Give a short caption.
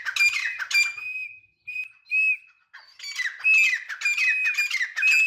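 Grey francolins calling.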